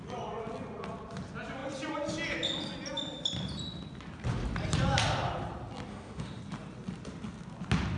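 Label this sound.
basketball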